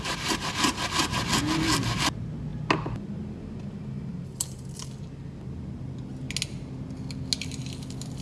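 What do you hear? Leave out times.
Asian pear being grated by hand on a plastic grater.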